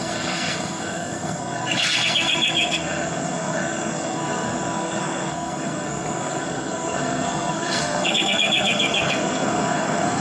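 A songbird sings two quick phrases of about eight bright repeated notes, each lasting about a second, over the steady low rumble of approaching Norfolk Southern SD70ACU diesel locomotives, which grows a little louder near the end.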